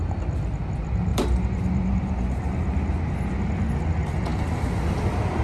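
Steady outdoor background rumble and hiss, with one sharp click about a second in and a few faint ticks later.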